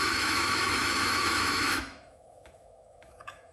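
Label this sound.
coffee grinder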